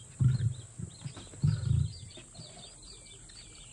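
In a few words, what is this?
lion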